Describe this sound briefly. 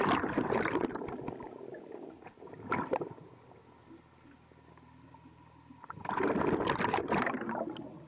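A diver breathing through a hookah-fed regulator underwater.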